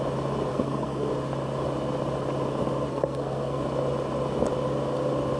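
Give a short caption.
Dive boat's engine running steadily while the boat is underway, a constant drone that keeps one pitch throughout.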